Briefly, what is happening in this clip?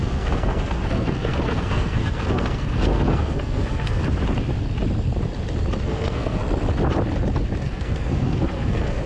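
Mountain bike descending rough trail at speed, with wind buffeting the action camera's microphone over steady tyre and frame rattle and many small knocks.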